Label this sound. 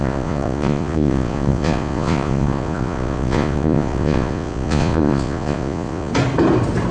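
cooking pot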